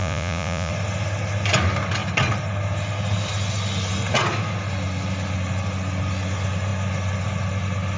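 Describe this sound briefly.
Crawler excavator's diesel engine running steadily as it digs earth, with about a dozen short sharp knocks and clanks from the bucket and arm at irregular moments.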